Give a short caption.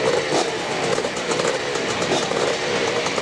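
Dirt bike engine revved hard and repeatedly at the foot of a hillclimb.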